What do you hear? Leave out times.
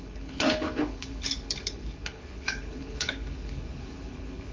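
Channellock pliers working a sardine can open: irregular metal clicks, scrapes and clanks as the tin lid is worked back, with a few louder clusters of clatter spread through.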